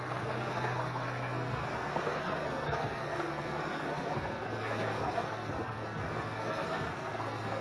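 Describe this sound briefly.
Pool water splashing and lapping close to the microphone as a swimmer swims freestyle, with a low hum underneath that comes and goes.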